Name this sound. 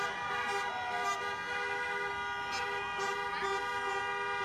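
car horn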